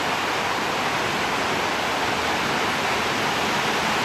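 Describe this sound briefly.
Steady rain falling, an even hiss that holds the same without breaks.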